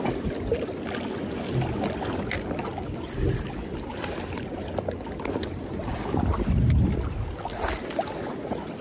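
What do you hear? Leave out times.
Sea water lapping and sloshing against the breakwater blocks.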